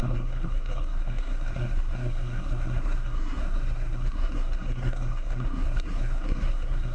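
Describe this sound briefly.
A TAG racing kart's 125cc two-stroke engine running steadily at idle.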